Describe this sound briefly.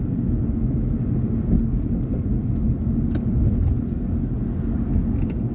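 A car driving along a road.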